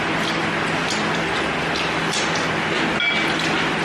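Forks and spoons clicking lightly against bowls, a few scattered taps with one short ringing clink about three seconds in, over a steady low hum.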